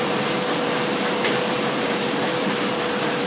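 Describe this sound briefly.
Foliant roll laminating machine running with sheets feeding through: a steady whirring hiss of motor and fans, with a constant mid-pitched tone running through it.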